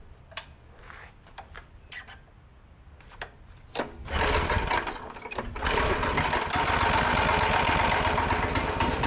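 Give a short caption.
Honda GX200 single-cylinder engine on a go-kart being pull-started.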